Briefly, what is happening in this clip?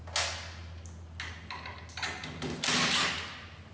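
Cordless drill-driver run in short bursts, driving screws into the metal hub of a ceiling fan.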